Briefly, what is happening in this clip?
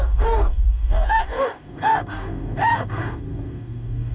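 A female voice crying in about a dozen short, high, gasping sobs, each rising and falling in pitch.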